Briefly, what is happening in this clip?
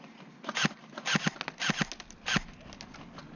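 Airsoft guns firing: sharp single shots at irregular intervals.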